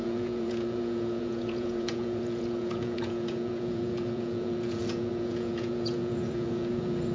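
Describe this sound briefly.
Steady electric machine hum, two low tones held without change, with a few faint clicks over it.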